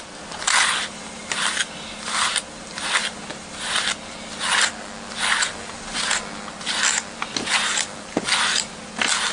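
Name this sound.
pet brush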